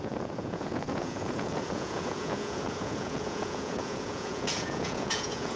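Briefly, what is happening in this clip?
Drilling rig floor machinery running steadily and loudly.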